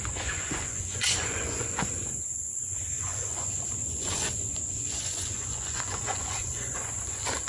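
Footsteps in grass and a steady high insect chorus, broken about a second in by one sharp click.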